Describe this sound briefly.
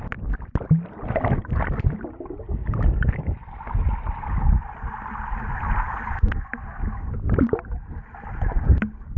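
Water heard by a camera held at and under the surface: muffled gurgling and bubbling, broken by frequent knocks and splashes as swimmers move around it.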